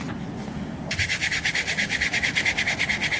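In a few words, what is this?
leather edge rubbing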